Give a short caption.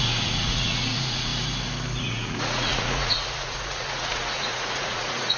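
Rainforest ambience with a few short bird chirps.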